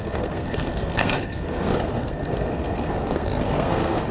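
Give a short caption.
Bike-share bicycle rolling along a paved trail, with wind buffeting the camera's microphone and a few sharp clicks and rattles from the bike.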